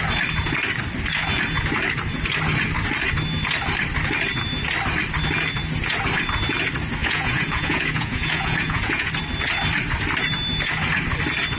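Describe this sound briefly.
Automatic coffee capsule filling and sealing machine running, with a constant rapid clatter of clicks and knocks from its indexing and sealing mechanism over a steady low hum. A high tone pulses on and off throughout.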